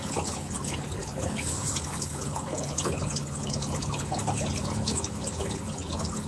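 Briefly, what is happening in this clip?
Water dripping and trickling with many small splashes, over a steady low hum.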